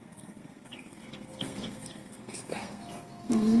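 Small birds chirping faintly and intermittently. Near the end, a person says 'okay', the loudest sound.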